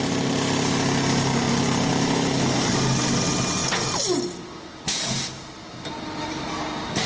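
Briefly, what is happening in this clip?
Automatic wood ball lathe running, its spindle and cutters turning a wooden dowel: a steady machine hum with cutting noise.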